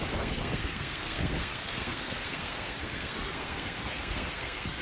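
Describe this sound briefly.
Heavy rain and strong downburst winds, a steady rush of noise with low, shifting rumbling from gusts buffeting the phone's microphone.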